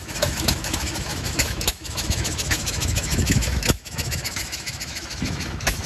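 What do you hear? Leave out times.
Several antique stationary gas engines running together: a steady low chugging, with sharp exhaust pops at uneven intervals throughout.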